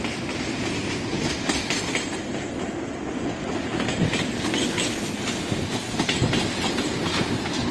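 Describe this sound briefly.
Container wagons of a freight train rolling past. Steel wheels make a steady rumble on the rails, with a continuous clatter of clicks and knocks as the wheels cross the rail joints.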